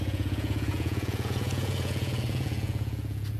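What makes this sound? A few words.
engine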